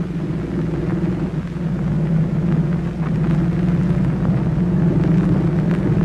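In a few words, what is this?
vehicle engines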